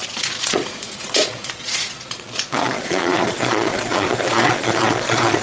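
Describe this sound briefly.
A head of lettuce being cut and torn apart with a knife on a wooden board, with crisp crunching and knife knocks.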